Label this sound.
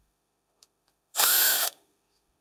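power drill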